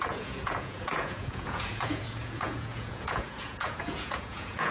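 Machete chopping a young green coconut: about nine sharp, irregularly spaced strikes as the husk is hacked away.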